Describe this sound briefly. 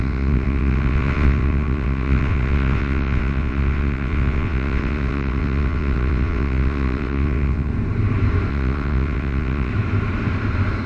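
Steady wind rushing over the camera microphone in paraglider flight.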